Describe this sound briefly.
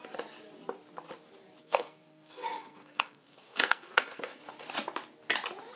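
A Hot Wheels blister pack of plastic and cardboard being crinkled and torn open by hand.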